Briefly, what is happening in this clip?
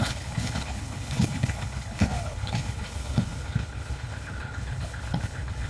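A horse and its heavily loaded cart on rough ground.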